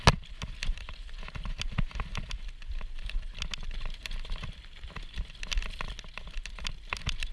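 Mountain bike rattling and clattering over cobblestones and a rough, snowy trail: a dense, irregular run of sharp knocks and rattles over a low rumble of wind on the action camera's microphone.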